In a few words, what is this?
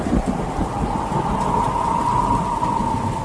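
thunderstorm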